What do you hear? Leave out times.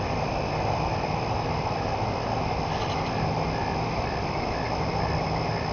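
Evening pond ambience of calling insects.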